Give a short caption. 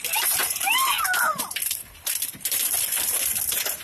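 Hailstones pelting a car's windshield and roof, heard from inside the car.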